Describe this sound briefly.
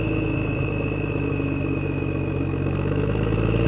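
An engine idling steadily.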